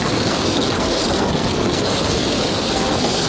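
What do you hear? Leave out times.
Strong wind buffeting the microphone over rough surf breaking on the shore, a steady unbroken noise with no distinct engine sound.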